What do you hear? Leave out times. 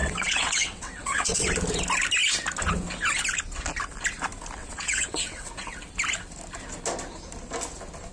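Budgerigars chattering during courtship.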